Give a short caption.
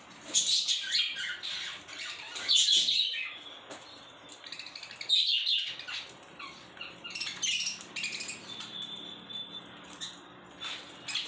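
A flock of budgerigars chattering and chirping, with flurries of wing flapping now and then.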